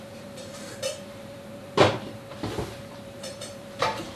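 Kitchen clatter from someone working at a counter: a sharp knock about two seconds in, lighter knocks and clinks after it and a cluster near the end, over a faint steady hum.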